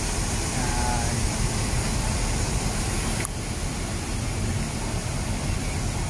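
Steady rushing splash of a large plaza fountain's water jets, mixed with city traffic noise. The high hiss drops off abruptly about halfway through.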